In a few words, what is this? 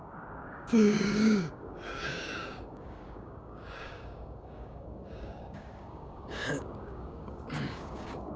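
breathing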